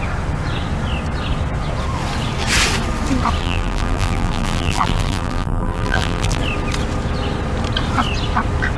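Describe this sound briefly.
Farmyard poultry calling in short clucks scattered through.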